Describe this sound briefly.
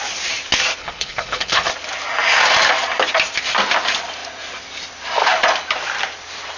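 Chimney inspection camera scraping and rubbing along the creosote-coated flue wall as it is lowered.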